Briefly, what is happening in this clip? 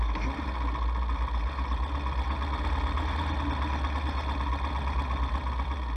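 ATV engine running steadily while riding along a dirt trail.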